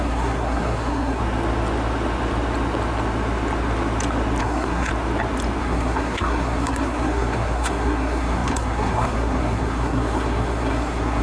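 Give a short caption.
Close-up biting and chewing of half-ripe mango slices, with scattered crisp crunches in little clusters, over a steady low hum.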